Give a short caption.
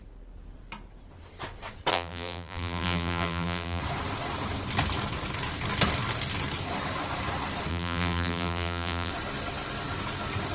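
A bicycle's drivetrain spinning in a repair stand: the rear wheel turns while the chain runs over the sprockets and rear derailleur with a steady whir and scattered ratchet-like clicks.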